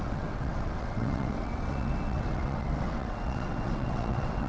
Soundscapes > Indoors
The haunting sounds of an Orange Walk flute band from inside a flat, sirens, wind through window
They're always on the bloody wind up that lot. DR-05x